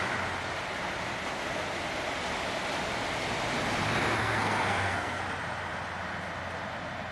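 LNER express train passing through a station at speed: a dense rush of wheels and air with a steady low engine hum from the power car. The hum swells again about four and a half seconds in, then the sound slowly fades as the train moves away.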